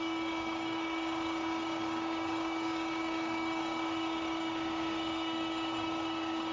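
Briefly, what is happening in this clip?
Electric paint-stripper heat gun running steadily: its fan motor gives a constant hum with fainter higher whining tones over the rush of hot air. It is held over a laptop's GPU chip to reflow its solder.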